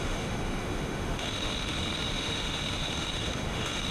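A steady high-pitched buzz starts about one and a half seconds in, over a faint low outdoor background, breaks off briefly near the end, then resumes.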